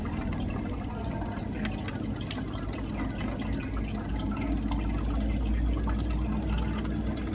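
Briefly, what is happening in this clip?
Aquarium water trickling steadily from the tank's filter.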